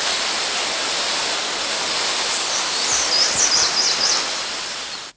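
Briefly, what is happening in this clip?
Steady rush of a small waterfall and stream.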